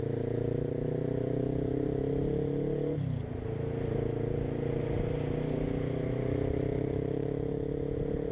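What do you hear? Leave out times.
Suzuki GS500's air-cooled parallel-twin engine through a Dominator GP1 aftermarket exhaust.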